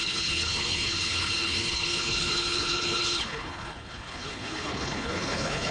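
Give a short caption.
FPV cinewhoop drone's brushless motors and propellers whining at a steady pitch.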